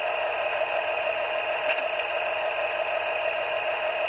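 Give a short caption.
Sound decoder of an Artitec H0 NS Plan U model train playing the diesel engine at idle through the model's small loudspeaker.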